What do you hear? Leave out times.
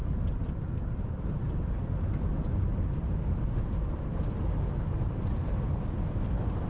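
Steady road and engine noise of a moving car heard from inside its cabin.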